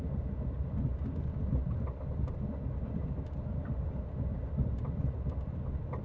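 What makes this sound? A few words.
ambient rumble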